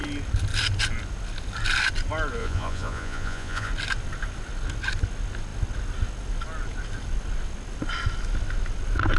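Wind rumbling on the microphone. First-aid material rustles and scrapes in short bursts as it is wrapped around an injured foot, and there are a few quiet voice sounds, with a louder clatter near the end.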